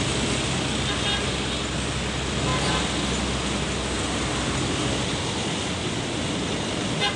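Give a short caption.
Busy city-street traffic: jeepneys, vans and buses running slowly and idling in a jam.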